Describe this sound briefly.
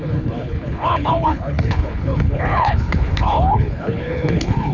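Voices of volleyball players and onlookers talking and calling out, with a few sharp smacks of the ball being hit.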